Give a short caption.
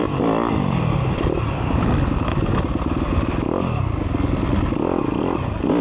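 2019 Yamaha YZ250F's single-cylinder four-stroke engine being ridden hard, revving up and dropping back again and again through throttle and gear changes, heard close up from the rider's camera.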